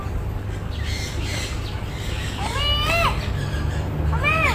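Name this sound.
bird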